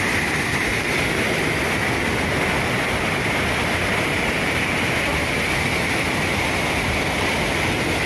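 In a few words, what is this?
waterfall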